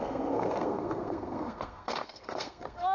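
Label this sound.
skateboard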